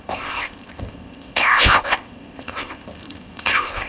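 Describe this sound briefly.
A ladle stirring chunks of chicken in a thick, wet curd-and-masala gravy in a cooking pan.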